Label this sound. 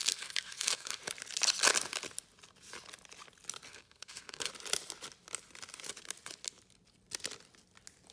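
card pack wrapper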